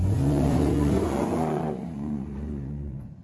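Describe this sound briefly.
Pickup truck engine accelerating as the truck drives close past.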